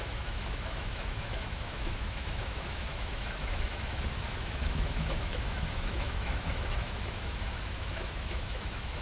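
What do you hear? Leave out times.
Steady rain falling on hard surfaces during a spring thunderstorm, an even hiss without a break.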